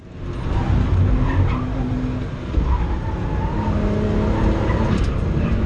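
BMW 325's engine running hard on track, with heavy tyre and road noise, and a brief break in the engine note about three seconds in.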